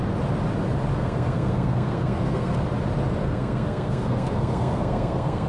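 Steady road and engine noise heard from inside a Peugeot car cruising on a motorway at about 130 km/h on cruise control, a continuous rush with a low, even hum underneath.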